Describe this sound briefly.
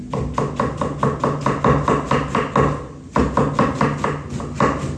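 Kitchen knife rapidly shredding cabbage on a wooden cutting board.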